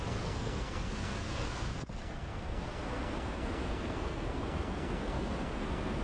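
Loud, steady rush of falling water, with a brief dip about one and a half seconds in.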